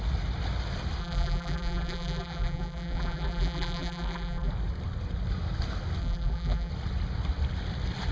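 Wind buffeting the camera's microphone: a steady, unbroken rumble.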